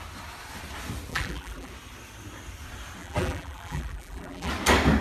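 Utility knife scoring aluminium trim coil clamped in a sheet metal brake, a few short scraping strokes along the metal, the loudest near the end. The score line lets the strip snap off cleanly when it is bent.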